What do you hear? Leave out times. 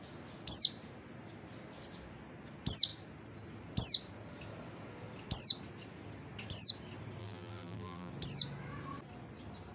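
Female white-eye (pleci) calling.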